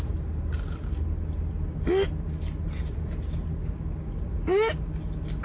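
Steady low rumble of a car running, heard inside the cabin. Over it a woman eating makes two short rising vocal sounds, about one and a half and four and a half seconds in.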